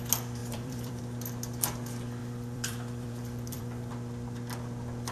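Reddy torpedo heater's electrical hum, a steady low buzz with its igniter switched on, over a few light clicks and taps, the sharpest about half a second, one and a half and two and a half seconds in, as wires and connectors are handled.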